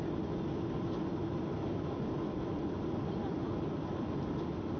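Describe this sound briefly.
Steady cabin noise of a Boeing 737-800 in its climb after takeoff: the CFM56 turbofan engines and the airflow over the fuselage, a loud, even drone with a faint steady hum above it.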